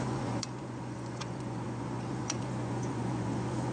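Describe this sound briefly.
Steady low mechanical hum with a hiss from aquarium equipment running, heard close to the tank.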